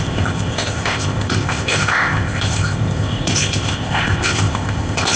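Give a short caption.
Hands handling oiled dough balls in a stainless steel bowl: scattered soft knocks and light clinks against the steel, over a steady background hum.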